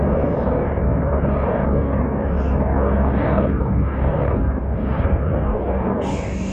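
Helicopter flying by: steady rotor and engine rumble, with a high turbine whine that comes in about five and a half seconds in and falls in pitch.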